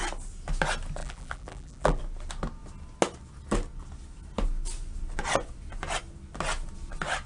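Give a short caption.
Cardboard boxes of trading cards being picked up, set down and slid about on a tabletop: irregular knocks and taps with short scraping and rustling in between.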